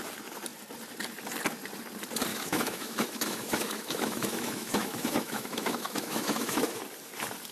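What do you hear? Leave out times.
Steel hardtail mountain bike rolling down rocky singletrack: tyres crunching over loose stones and the bike rattling continuously with dense clicks and knocks over the rough ground.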